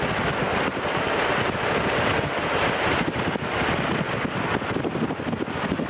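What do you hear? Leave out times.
Wind buffeting the camcorder's microphone: a steady rushing noise full of small crackles.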